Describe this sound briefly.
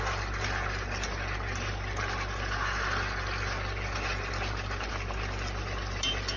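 Chicken pieces sizzling and bubbling in a hot pot with a splash of rice wine as they are stirred, with a few light clinks of the utensil against the pot and a steady low hum underneath.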